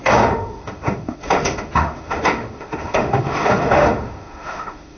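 Dryer front bulkhead being lifted off its top screws and pulled away from the cabinet: a sharp clunk about a quarter-second in, then several smaller knocks and scraping of the panel against the cabinet.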